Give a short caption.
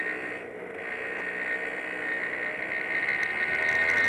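100cc two-stroke kart engine heard from the driver's helmet, pulling away.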